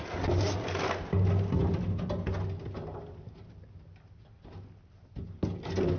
Méry-sur-Oise, France - Messing around abandonned stuff in a underground Quarry
Messing around abandonned stuff in a underground Quarry
On trouve toute sorte d'objets dans les carrières abandonnées d'Hennocque.
Un baril rouillé, des planches, des étagères...
Playing with somes rusty Oil drum and old props in a abandoned underground Quarry.
The floor is wet.
no objects were harmed in the making of this recording.
/zoom h4n intern xy mic
8 April 2015, 05:45